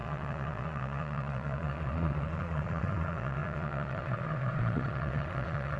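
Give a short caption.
A 7.3 PowerStroke V8 turbodiesel fitted with a Holset HX50 turbocharger idles steadily.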